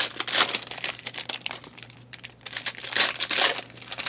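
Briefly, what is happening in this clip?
Trading card packs (2023 Chronicles Draft Picks) being torn open one after another, their plastic wrappers ripping and crinkling in repeated irregular bursts.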